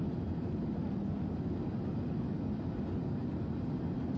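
Steady low cabin rumble of an Airbus A380-842 in cruise, heard inside the cabin from a window seat over the wing.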